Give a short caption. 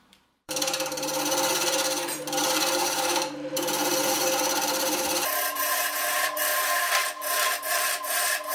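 Wood lathe running, its motor giving steady tones under the scraping of a turning gouge cutting a spinning wooden spindle.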